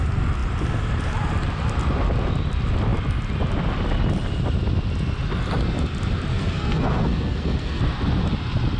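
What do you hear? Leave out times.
Steady wind rumble on the microphone and a running motorcycle engine while riding through city traffic.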